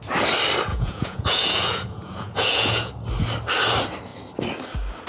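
A man breathing hard with effort during push-up pop-ups on kettlebells: four forceful exhalations about a second apart.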